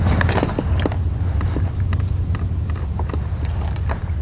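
Scattered small clicks and crackles of fishing gear being handled aboard a kayak, over a low steady rumble.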